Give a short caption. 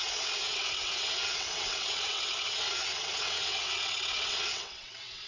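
Clicks and knocks of a mower-blade sharpener jig being handled and set.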